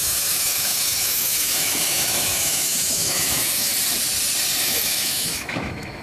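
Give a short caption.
Hunslet 2-6-2T narrow-gauge steam locomotive 'Russell'.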